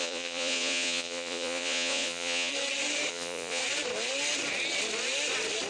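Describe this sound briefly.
Racing snowmobile's two-stroke engine at full race effort, revving up and dropping back again and again as the sled runs the bumps and corners, with a steady rushing noise over it.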